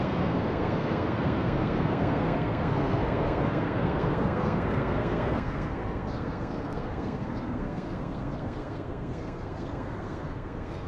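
Jet engine noise of a Boeing 777 airliner on final approach, a loud steady rushing noise with a deep rumble. About halfway through it drops suddenly to a quieter, more distant rumble.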